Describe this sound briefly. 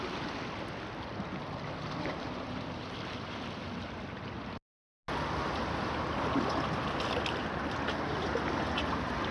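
Small lake waves lapping at the rocky shore.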